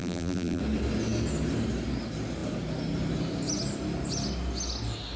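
Small birds chirping outdoors: a handful of short, high chirps in quick succession in the latter part, over a steady low rumble.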